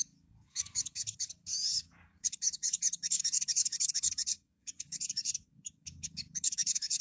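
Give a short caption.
Sogon sunbird singing: fast, high-pitched chattering trills in two long bursts.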